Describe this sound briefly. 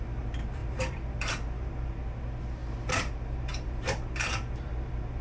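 Scattered clicks and knocks of hardware being handled.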